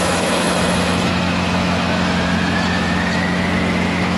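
Airport apron noise: a steady low engine hum from aircraft or ground equipment at the stand. A high jet whine cuts off about a second in, and a faint whine rises slowly in pitch through the middle.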